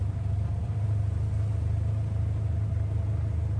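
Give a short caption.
Off-road buggy's engine running steadily as it drives along, a loud low drone with a steady higher tone over it.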